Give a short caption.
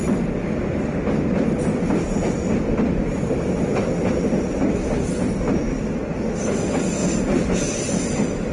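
Coaches of the SE6 express passenger train rolling past on a curve: a steady rumble of steel wheels on the rails with the clickety-clack of rail joints.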